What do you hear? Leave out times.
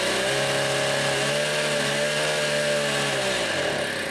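Engine of a 1978 Lazer moped that sat outside for 32 years, cold-starting.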